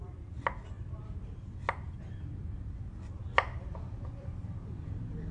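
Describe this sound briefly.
Knife chopping on a cutting board.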